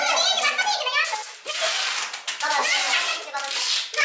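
Overlapping voices of several people talking at once, with the crackling rip of duct tape being pulled off the roll as someone is wrapped to a chair.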